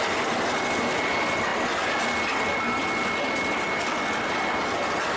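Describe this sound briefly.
Steady, loud machinery din from a steel-ball hot-rolling line fed by an induction bar-heating furnace, with a thin high whine over it that comes and goes.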